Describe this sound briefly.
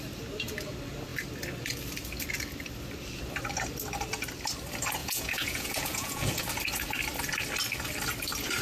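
An egg frying in hot oil in a small nonstick wok, crackling and spitting.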